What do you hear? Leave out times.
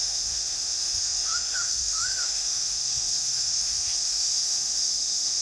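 A steady, high-pitched insect drone over a faint low rumble from the receding passenger train.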